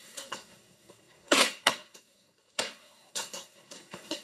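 Metal parts of a stand mixer being handled: a series of sharp clinks and knocks, the loudest pair about one and a half seconds in and several more over the following three seconds.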